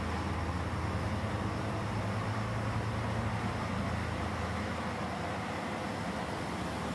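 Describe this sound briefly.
Yufuin no Mori limited-express diesel train running at a steady rumble at the platform.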